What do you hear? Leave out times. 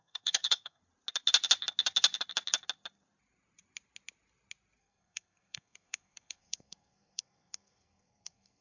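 Xtar R30 1200 flashlight being shaken. With the snug 21700 cell it gives only a few faint clicks. With a smaller 18650 cell the loose battery rattles loudly inside the battery tube, in two bursts.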